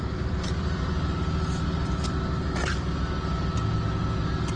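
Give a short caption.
An engine running steadily, with scraping and sharp knocks or clicks now and then over it.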